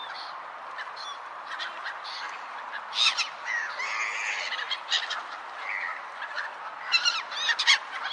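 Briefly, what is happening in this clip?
Seagulls calling: many short calls, several overlapping at once, over a steady background hiss.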